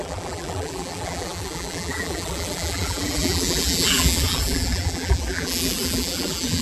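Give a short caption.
British Rail Class 313 electric multiple unit running along the platform past the listener, a low rumble of wheels on rail swelling and fading. A few sharp wheel clicks come around the loudest moment, and a steady motor hum follows as the rest of the train goes by.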